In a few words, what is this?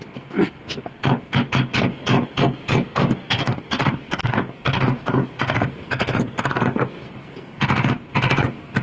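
mallet and chisel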